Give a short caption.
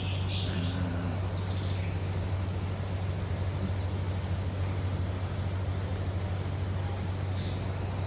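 A cricket chirping.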